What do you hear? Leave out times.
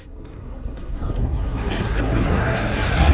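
Outdoor street sound: a steady low traffic rumble with faint voices.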